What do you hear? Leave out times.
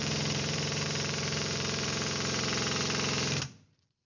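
Pneumatic wrench running in five bursts, hard on and off, as it backs bolts out of a 1972 Johnson 20 HP outboard powerhead.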